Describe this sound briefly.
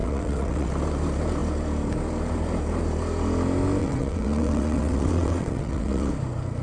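Motorcycle engine running as the bike rides along a dirt trail.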